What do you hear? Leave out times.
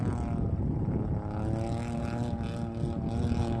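A vehicle engine running, its pitch rising and falling in long stretches, under heavy wind noise on the microphone.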